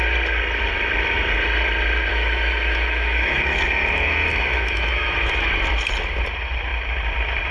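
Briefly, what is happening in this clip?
Honda CRF250 dirt bike's single-cylinder four-stroke engine running while riding a rough dirt track, its pitch rising and falling with the throttle. Scattered sharp knocks come from the bumps along the way.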